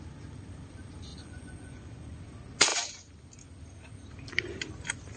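A single airgun shot about two and a half seconds in, one sharp crack firing a fishing dart into the water, over a low steady background hiss.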